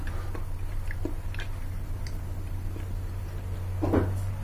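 A person chewing a mouthful of creamy condensed-milk pudding, with small wet mouth clicks, over a steady low hum. About four seconds in, a metal spoon cuts into the pudding and touches the ceramic plate.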